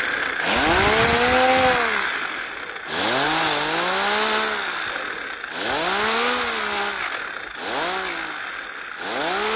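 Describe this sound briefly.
3D-printed PLA vane air motor whirring as air is blown through a straw into its inlet.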